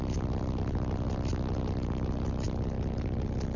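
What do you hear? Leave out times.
Truck's car-audio subwoofer wall playing loud, steady bass, heard from inside the cab as a heavy drone.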